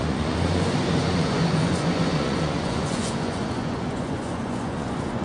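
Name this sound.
ambient noise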